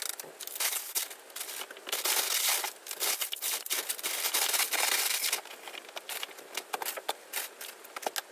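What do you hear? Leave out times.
Plastic crinkling and rustling with many small clicks, as stored yarn and knitting projects are handled and sorted.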